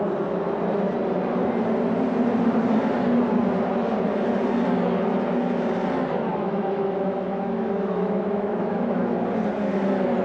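Formula Renault 2000 race cars' two-litre four-cylinder engines running on track. Several engine notes overlap, their pitches rising and falling as the cars speed up and slow down.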